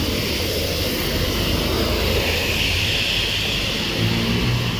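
Traffic on a rain-soaked road: a steady low engine rumble with tyres hissing on wet asphalt, the hiss swelling about halfway through as a car goes by.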